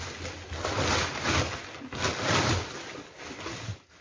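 Packing paper in a cardboard box rustling and crinkling in repeated bursts as it is pulled out and rummaged through. It stops about four seconds in.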